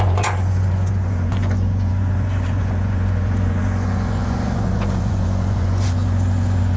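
Diesel engine of a Doosan mini excavator running steadily at a constant pitch while its arm and bucket swing.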